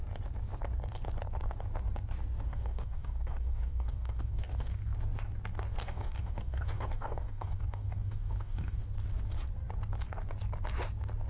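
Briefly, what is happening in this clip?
Close-miked biting and chewing of cream-topped choux puffs: many small clicks and crackles scattered through, over a steady low hum.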